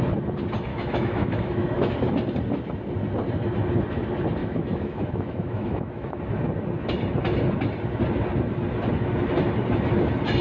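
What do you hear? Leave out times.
GE C20EMP diesel-electric locomotive rolling through the yard, heard from its cab window: a steady engine and running drone with a held hum, and the wheels clicking over rail joints and points.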